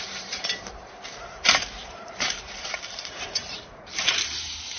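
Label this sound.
rake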